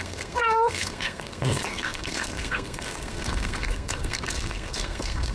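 A cat gives one short meow about half a second in, over soft clicks and smacks of cats chewing boiled fish off a plate.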